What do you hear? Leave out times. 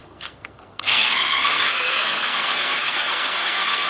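Cordless drill spinning a screw extractor bit in a stripped screw head, backing the screw out of the wood. After a few light clicks.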